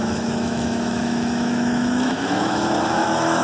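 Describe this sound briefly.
A drag car's engine holding steady revs at the starting line, stepping up slightly.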